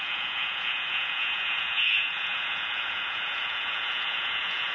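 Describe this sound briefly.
HO-scale model train running past close up.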